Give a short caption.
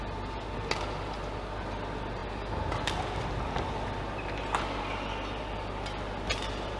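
Badminton rally.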